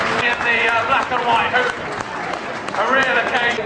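Indistinct voices talking over steady outdoor background noise, with no clear words.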